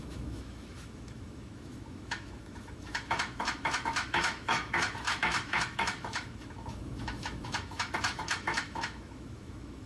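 Paintbrush dabbing and scrubbing paint onto a canvas. A quick run of short scratchy strokes, about four a second, starts about two and a half seconds in and stops shortly before the end, over a low steady room hum.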